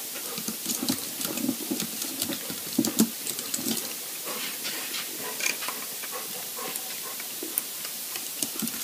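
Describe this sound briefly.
Cat lapping water from a glass fish bowl.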